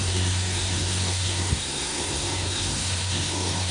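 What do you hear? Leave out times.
UDM-2216 CNC machining center milling steel with a Palbit Tetrafeed high-feed face mill (five inserts) in an interrupted cut over holes.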